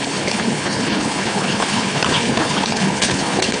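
Bath tap running steadily as the tub fills, with scattered small clicks and crackles of a little knife cutting through a solid bubble bar.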